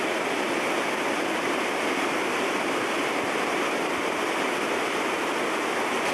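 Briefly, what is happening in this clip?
Wildcat River in flood pouring over Jackson Falls: a steady, loud rush of white water, swollen by 6–12 inches of storm rain.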